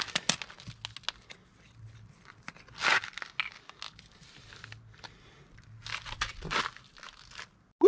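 Handling noises from opening a plastic bottle of motor oil: scattered clicks, knocks and crinkling. Near the end comes a short, loud rising squeak.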